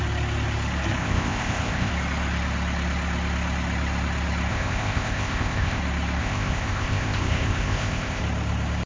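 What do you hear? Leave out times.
SFEC SFT60 mini HDD drill's engine running steadily at constant speed.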